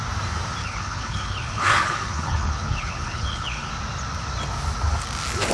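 Open-air ballfield ambience between pitches: a low, uneven rumble with a few faint, short bird chirps, and a brief soft rush of noise about one and a half seconds in.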